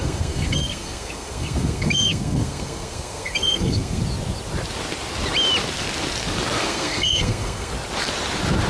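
A couple of Eurasian oystercatchers calling as they fly over: noisy, short, high piping calls, about a dozen of them at irregular intervals. Wind rumbles on the microphone underneath.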